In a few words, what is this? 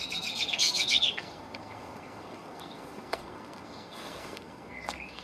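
bird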